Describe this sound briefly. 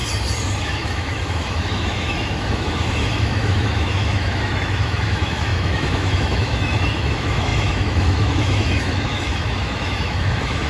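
Intermodal freight train cars rolling past on the rails.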